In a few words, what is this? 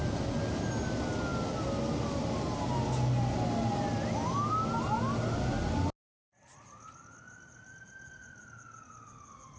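siren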